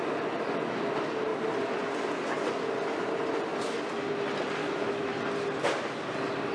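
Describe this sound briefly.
KMC 400 long-reach demolition excavator, built on a Hitachi 350, running steadily with a constant hydraulic whine while its boom-top attachment works the concrete of the upper floors.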